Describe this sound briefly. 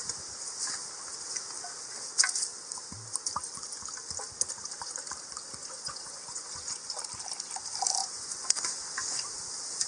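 Steady high-pitched insect chorus, like crickets, with scattered light clicks and taps.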